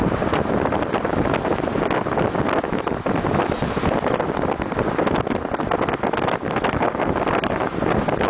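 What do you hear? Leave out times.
Wind buffeting the microphone through the open window of a moving car, over steady road and engine noise from the car.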